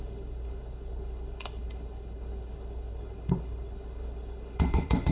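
A plastic measuring spoon tapped rapidly against a glass measuring cup, about eight sharp clicks near the end, knocking Dijon mustard off the spoon into the cup. Before that, only a low steady hum and a couple of soft clicks.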